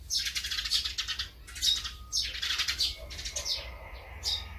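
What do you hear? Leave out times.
A flock of azure-winged magpies calling: a continuous string of short rasping calls, one after another with only brief gaps.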